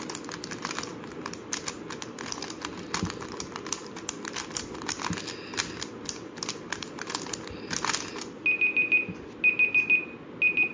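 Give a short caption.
Rapid, continuous clicking of a plastic 3x3 speed cube being turned fast through J-perm algorithms over and over.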